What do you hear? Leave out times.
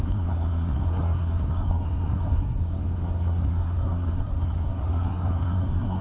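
Harley-Davidson Dyna's V-twin engine through a Bassani Road Rage 3 exhaust, running as the bike is ridden.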